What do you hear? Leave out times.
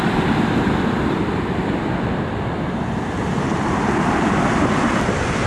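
Sea surf breaking and washing up a pebble beach in a continuous, slowly swelling rush, with wind buffeting the microphone.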